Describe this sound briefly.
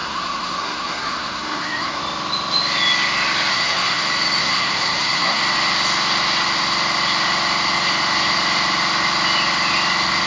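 Birds chirping now and then over a steady background hum.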